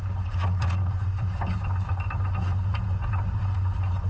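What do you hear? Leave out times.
Steady low drone of the towing vessel's engine and propeller, carried through the water and heard underwater through the housing of a camera mounted on a sea scallop survey dredge under tow. Scattered clicks and knocks from the dredge's steel frame and gear sound over it.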